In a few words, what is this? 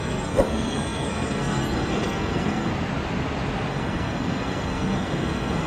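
traffic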